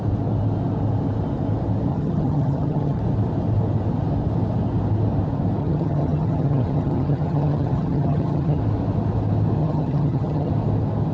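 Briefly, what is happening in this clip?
Car driving, heard from inside the cabin: a loud, steady rumble of road and engine noise with a low hum, starting abruptly.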